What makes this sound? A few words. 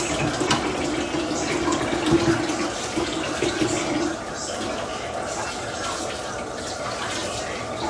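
water tap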